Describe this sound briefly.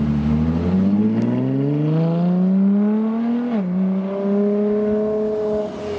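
Ferrari LaFerrari's V12 with a valveless exhaust, revving and accelerating hard, its pitch climbing and falling again and again.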